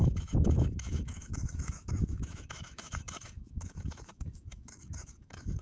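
Weasel Garden Claw, a hand-twisted tined cultivator, grinding and scraping through dry, sandy garden soil as it breaks up the bed: an irregular run of gritty scrapes and crunches, the loudest near the start.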